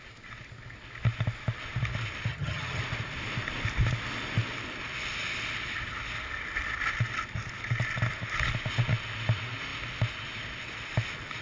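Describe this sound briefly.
Skis sliding and scraping over packed snow, with wind rushing over a GoPro action camera.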